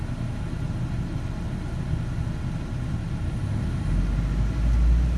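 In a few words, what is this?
truck engine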